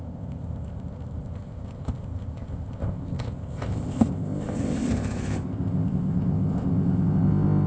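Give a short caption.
Nissan Frontier pickup's NISMO aftermarket exhaust heard from inside the cab. The engine runs steadily.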